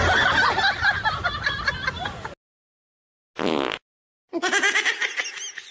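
Human laughter: a long stretch of giggling, a pause broken by one short loud sound, then snickering laughter in quick bursts.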